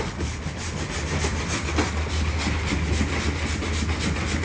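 Rhythmic rubbing or scratching in quick, even strokes over a steady low hum.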